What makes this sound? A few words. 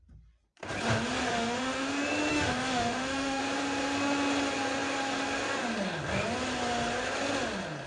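blender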